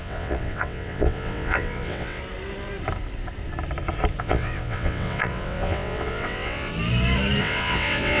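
Racing engines growing louder over the last few seconds, their pitch rising and stepping through gear changes. A few sharp knocks in the first half.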